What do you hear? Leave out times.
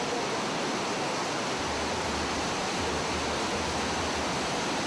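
Fast mountain stream rushing and splashing white over rocks and down a waterfall: a loud, steady rush of water, with a low rumble underneath that comes and goes.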